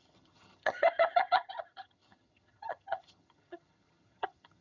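A person giggling in a quick run of laughs about half a second in, with a few shorter laughs after, over the wet smacking and licking clicks of a small dog eating peanut butter.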